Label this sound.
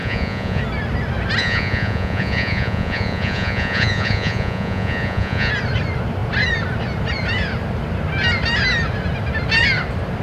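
birds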